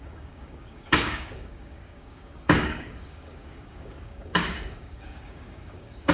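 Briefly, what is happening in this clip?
An axe chopping wood.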